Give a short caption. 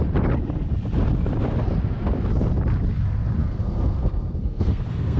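Strong wind buffeting the camera microphone.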